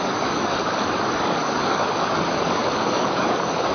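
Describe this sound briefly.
Whitewater of a small cascade rushing over rock close to the microphone, a steady, unbroken wash of water noise.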